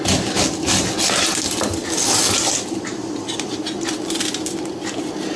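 A kitchen knife cutting through an onion and knocking on a wooden chopping board about four times, then a short scrape. After that comes softer crackling and rustling as the dry, papery onion skin is peeled off with the knife.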